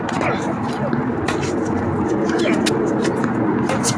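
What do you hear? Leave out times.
Tennis balls struck by rackets in a doubles rally.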